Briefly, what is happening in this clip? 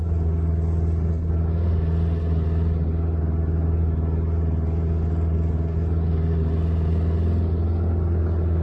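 An engine running steadily at constant speed: a low, even hum whose pitch does not change.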